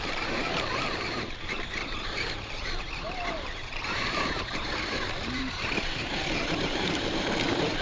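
A radio-controlled off-road buggy's motor whines continuously, its pitch wavering as it climbs a steep slope of loose gravel and dirt.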